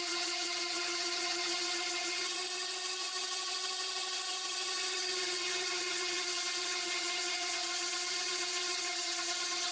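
Electric orbital sander running at a steady, even-pitched whine while a pine goblet cup is pressed by hand against its spinning sanding pad, rounding and smoothing the wood.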